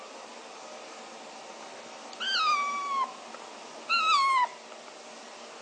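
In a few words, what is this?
cat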